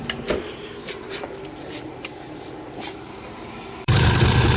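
A few faint clicks and knocks, then about four seconds in a sudden switch to a loud turbocharged LS V8 engine running steadily at idle in a sand car.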